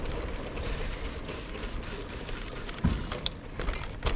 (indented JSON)
{
  "title": "Schwäbisch Gmünd, Germany - Bicycle ride on cobblestone",
  "date": "2014-05-12 16:45:00",
  "latitude": "48.79",
  "longitude": "9.80",
  "altitude": "336",
  "timezone": "Europe/Berlin"
}